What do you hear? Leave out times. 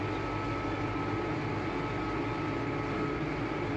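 UTB Universal 650 tractor's diesel engine running steadily under load, pulling a combinator (seedbed cultivator) across a field, heard from inside the cab.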